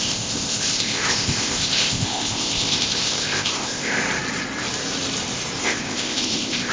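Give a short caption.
Garden hose spraying water onto a mountain bike: a steady hiss of spray splashing off the frame, fork and wheels and onto the tiled floor.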